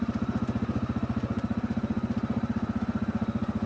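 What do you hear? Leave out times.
ATV engine running steadily at an even pitch while being ridden, with no change in speed.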